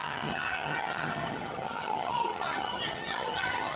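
Several men's voices shouting and chattering over one another on a football pitch, with players calling to each other and spectators talking.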